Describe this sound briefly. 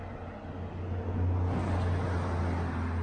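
Road traffic: several cars pass one after another, each swelling and fading as it goes by.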